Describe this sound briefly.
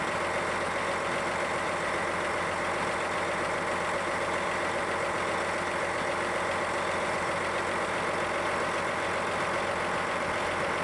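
The 600 HP John Deere diesel engine of a hydrostatically driven boom pump truck running steadily at a constant speed.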